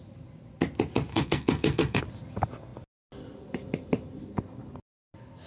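A quick run of about ten sharp taps or clicks in a second and a half, then a few more scattered ones a couple of seconds later.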